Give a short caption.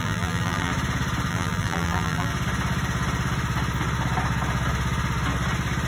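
An engine idling steadily: a low, even hum with a fast regular pulse that does not change. A few faint short knocks or clinks come through over it.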